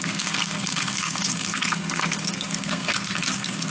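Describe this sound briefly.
Sun-dried snakeskin gourami deep-frying in a wok of hot oil.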